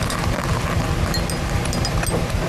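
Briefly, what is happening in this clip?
Mouth sounds of chewing a crunchy white-chocolate Pepero cookie stick: scattered short crunches and wet smacks.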